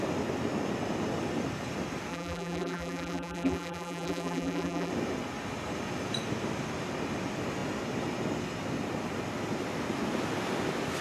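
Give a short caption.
Steady rumble of the ship underway with wind and water noise on the open foredeck.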